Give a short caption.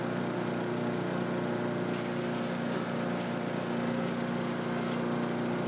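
Cub Cadet CS 3310 gas chipper shredder running steadily, with rough crackling bursts as yard waste goes through the chipper.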